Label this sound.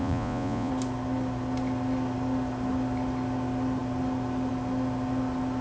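electrical hum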